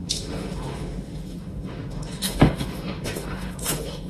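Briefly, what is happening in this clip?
Two people slurping and chewing pho noodles, with many short, sharp wet clicks scattered throughout.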